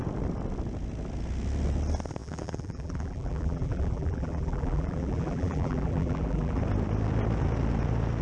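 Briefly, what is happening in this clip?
Legal Eagle ultralight's flat-twin engine and propeller running steadily while it moves on skis over snow, with wind on the microphone.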